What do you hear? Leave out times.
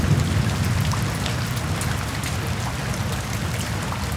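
Steady rain falling on a wet paved path, a continuous hiss full of individual drop splashes and patters.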